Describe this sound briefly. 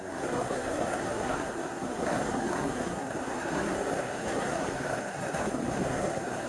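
Baltic Sea surf washing steadily onto a sandy beach, small waves breaking and foaming at the shoreline.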